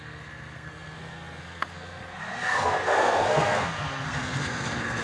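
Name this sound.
snowmobile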